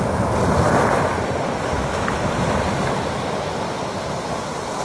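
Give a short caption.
Small sea waves breaking and washing up a pebble beach.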